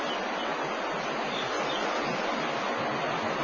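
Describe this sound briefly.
Steady rushing of ocean surf, swelling slightly now and then.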